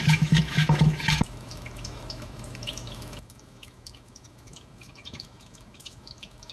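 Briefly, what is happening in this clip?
A spoon stirring fermented rice mash for makgeolli in a glass jar, with wet scraping clicks.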